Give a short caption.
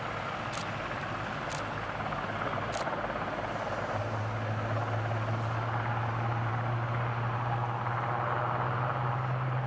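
Military transport helicopter hovering and air-taxiing low over the airfield, its rotor and turbine sound growing louder.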